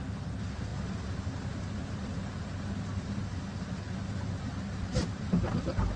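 Steady low background rumble, then a few knocks and scuffling thumps in the last couple of seconds as goats shift and a buck rears up against a doe, their hooves scraping the hard floor. No bleating.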